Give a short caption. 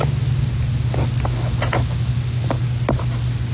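Scattered clicks and light rustles of dolls and small toys being handled, over a steady low hum.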